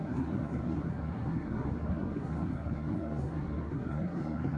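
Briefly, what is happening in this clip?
Steady cabin noise inside a Boeing 737-800 in flight: a constant low rumble of its CFM56-7B engines and the airflow over the fuselage, heard from a window seat.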